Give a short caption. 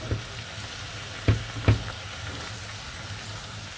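Chicken pakodi deep-frying in hot oil in a pan: a steady sizzle, with a few clicks and knocks as a wire skimmer works in the pan to lift the fried pieces out.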